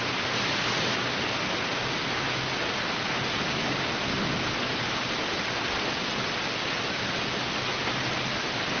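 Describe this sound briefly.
Torrential rain pouring down on pavement and parked vehicles, a loud, dense, unbroken hiss.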